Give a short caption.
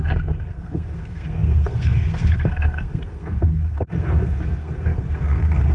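Musto Performance Skiff sailing fast through choppy water: water rushing and splashing against the hull, with irregular louder splashes. Heavy wind buffeting on the microphone runs underneath.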